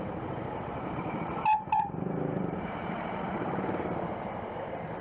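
Motorcycle and traffic engines running steadily at low revs, with two short beeps a fraction of a second apart about two seconds in.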